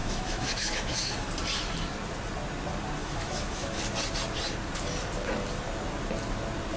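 Kitchen knife angle-slicing raw chicken thigh on a cutting board: short scraping strokes of the blade through the meat and across the board, coming in a few clusters.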